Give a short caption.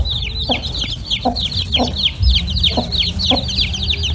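A brood of newly hatched chicks peeping nonstop in rapid, high chirps. A hen clucks low underneath.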